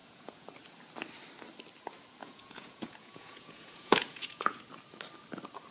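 A dog gnawing on a hard chew: irregular small crunches and clicks of teeth on the chew, the loudest a sharp crunch about four seconds in.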